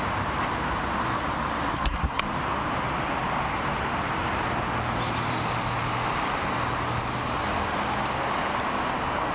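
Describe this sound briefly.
Steady, loud traffic noise from a busy multi-lane highway close by, a constant wash of tyres and engines with a low engine hum underneath.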